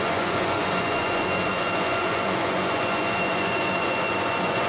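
Epilog laser engraver running with a steady mechanical hum and a thin, steady high whine while its gantry is jogged slowly toward the front of the bed.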